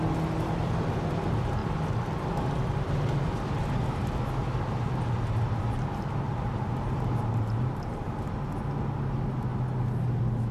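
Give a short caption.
Car engine drone and tyre and road noise heard from inside the cabin while driving, steady, with the engine note shifting slightly in pitch now and then.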